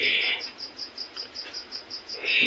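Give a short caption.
Crickets chirping steadily in a fast pulsing trill.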